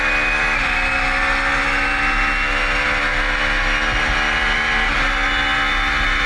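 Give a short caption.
Lexus Super GT500 race car's turbocharged four-cylinder engine heard from inside the cockpit.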